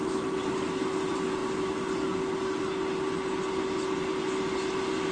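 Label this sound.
ambient noise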